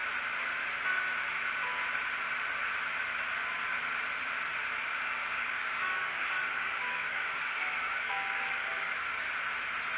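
Steady hiss with a faint low hum underneath and a few faint, brief tones, with no distinct events.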